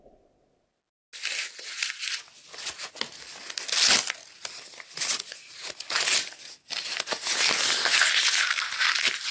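Irregular crinkling and crackling, like something being crumpled, starting after about a second and a half of silence. The loudest crackle comes about three and a half seconds in, and the crackling grows denser near the end.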